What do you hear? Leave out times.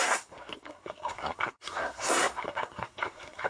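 Close-miked eating.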